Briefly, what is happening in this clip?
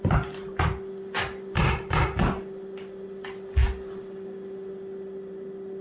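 Studded soccer cleats knocking on a wooden floor as the wearer steps and shifts her feet: about ten irregular thuds.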